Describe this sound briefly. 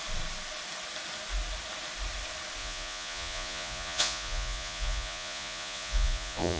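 Steady hiss from a pot heating on an electric hot plate, with a few soft knocks scattered through it.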